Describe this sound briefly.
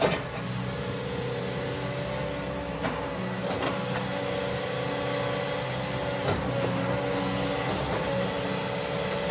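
JCB tracked excavator's diesel engine running steadily while its demolition grab works through brick and concrete rubble.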